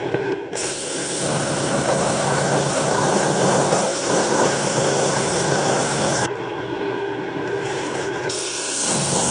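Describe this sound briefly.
Air-fed spray gun hissing in two long bursts as coating is sprayed onto a cast-iron lock faceplate, with a compressor humming between them.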